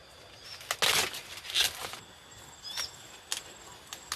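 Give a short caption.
Corn plant leaves rustling and crackling while ears of baby corn are snapped off the stalks by hand. Scattered sharp snaps come first.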